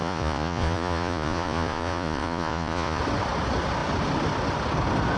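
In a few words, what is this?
road traffic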